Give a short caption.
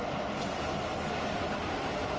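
City trams running past on street rails.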